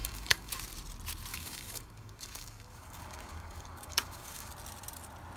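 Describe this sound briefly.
Wilted clematis stems and leaves crackling and rustling as they are handled and pulled away from a trellis, with scattered small clicks and two sharper ones.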